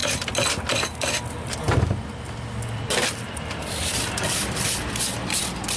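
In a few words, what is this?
wire brush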